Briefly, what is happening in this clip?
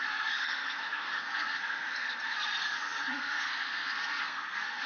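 A large flock of pink-footed geese calling in flight overhead: a dense, unbroken chorus of many honking calls.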